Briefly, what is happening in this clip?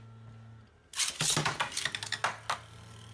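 Beyblade spinning tops in a plastic stadium.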